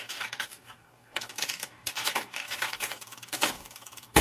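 Soda vending machine being worked by hand: a run of quick, irregular clicks and rattles, then a heavy thunk near the end.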